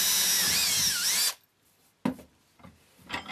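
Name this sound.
drill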